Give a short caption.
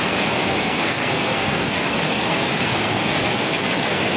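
The swollen Bregalnica river rushing in flood, a steady, even roar of fast turbulent water running high after heavy rains.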